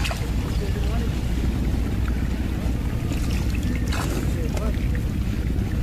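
A low steady rumble with a few brief splashes and knocks, near the start and again about three and a half seconds in, as hands work in shallow pond water beside a wooden boat.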